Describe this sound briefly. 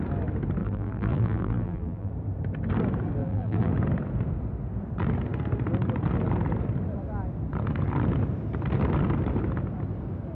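A large fireworks display going off in repeated volleys of bangs and rapid crackling.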